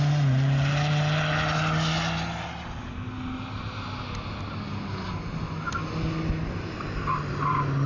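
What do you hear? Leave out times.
Mk4 Volkswagen Golf driven hard through an autocross cone course, its engine revving up and falling back again and again with the throttle.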